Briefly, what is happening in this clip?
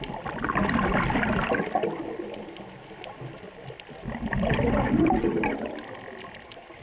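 Scuba breathing through a regulator underwater.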